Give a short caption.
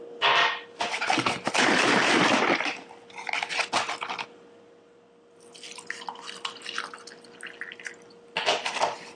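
Orange juice poured from a carton into a drinking glass, with the clatter of the carton, glass and a plate being handled and set down on a countertop. A faint steady hum runs underneath.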